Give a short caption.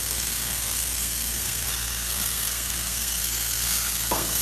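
Longganisa pork sausages sizzling on hot grill grates, a steady high hiss. A few short sharp clicks come from metal tongs touching the grate as the sausages are turned.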